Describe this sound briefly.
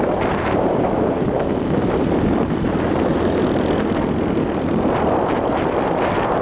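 Wind rushing over the microphone of a moving vehicle in traffic, over engine and road noise.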